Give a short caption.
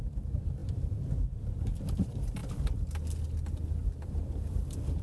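Car driving: a steady low rumble of engine and road noise heard from inside the cabin.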